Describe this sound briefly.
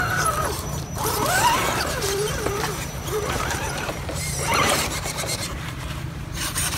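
Scale RC crawler's electric motor and gears whining, the pitch rising and falling as the throttle is worked.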